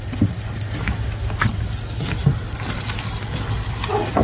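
Footsteps on weathered wooden deck boards: irregular knocks of steps on the planks, with one louder knock about four seconds in.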